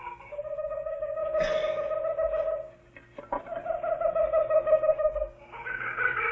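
A man imitating the wailing call of a common loon: three long, wavering notes, the last one higher, over a low steady hum.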